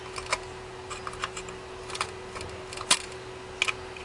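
Scattered small clicks and taps from hands working a wire antenna and the two-part wooden jig that holds it, with one sharper click about three seconds in.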